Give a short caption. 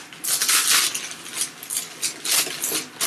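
Clear plastic bag crinkling and rustling in irregular bursts as a boxed plaque is pulled out of it.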